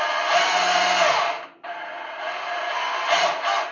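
DeWalt cordless deep-cut band saw running free, its trigger squeezed to show the variable speed. It starts abruptly and runs loud, cuts out for a moment a little under two seconds in, then runs again more slowly and swells twice as the trigger is pressed harder.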